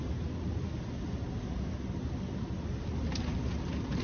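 Cummins diesel of a 1983 Kenworth K100 cabover heard from inside the cab on the road. It gives a low, uneven rumble with no steady engine note while the driver works through a gear change. A couple of short clicks come near the end.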